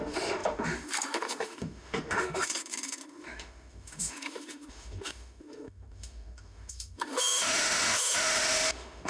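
Metal clicks and knocks of an adjustable wrench working a compression fitting on copper pipe, then quieter handling. Near the end a power tool runs for about a second and a half, followed by a couple of sharp hammer taps on the wall tile.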